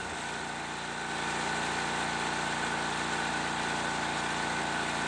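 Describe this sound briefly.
Briggs & Stratton overhead-valve garden-tractor engine running unevenly.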